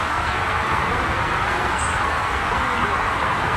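Steady outdoor background hiss over a low rumble, with one short, high bird chirp about one and a half seconds in.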